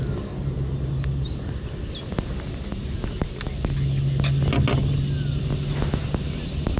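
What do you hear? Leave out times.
A small Australian bass being landed by hand.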